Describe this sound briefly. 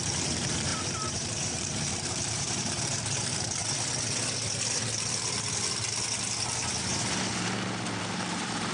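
Monster truck engines running.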